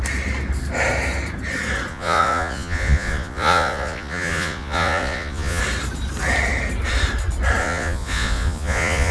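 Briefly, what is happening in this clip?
A man breathing hard from exertion during a set of full-range squats.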